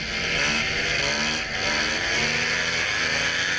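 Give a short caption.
Racing snowmobile engine running hard at high revs.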